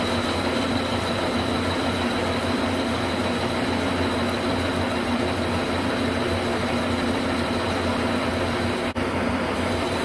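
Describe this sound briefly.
Metal lathe turning a steel workpiece, with a steady machine hum and high whine and the hiss of an insert tool cutting.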